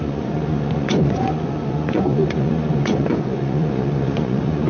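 Steady low hum of a truck idling, heard from inside the cab, with a few sharp clicks: one about a second in and two close together around three seconds in.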